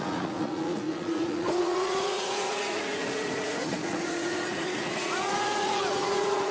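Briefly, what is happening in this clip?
A car engine pulling hard under full throttle over steady road and wind noise.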